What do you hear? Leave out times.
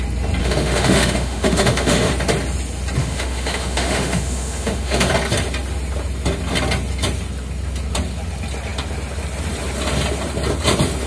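A Hino 500 dump truck's diesel engine runs while the bed tips and a load of fill soil and rocks slides out with a clattering rumble.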